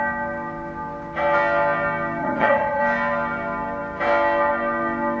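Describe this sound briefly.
Two swinging church bells, the small bell (cast 1890 by Bergholtz, about 1200 kg) and the 18th-century middle bell (about 1955 kg), ringing together in a steady overlapping peal.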